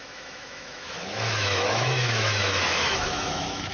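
Mitsubishi Mirage 4G15 1.5-litre four-cylinder engine revved once, about a second in, rising and falling back over about two seconds. A squeak comes from the alternator belt, a sign the belt needs adjusting.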